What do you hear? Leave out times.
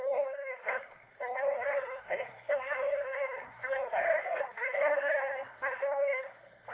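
Rabbit hounds baying on a rabbit's track.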